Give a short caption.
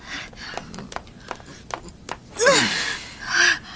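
Footsteps of two people staggering across a hard floor.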